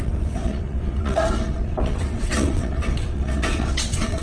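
A few light clinks and scrapes from a canister being worked up through the neck of a liquid nitrogen semen storage tank, over a steady low hum.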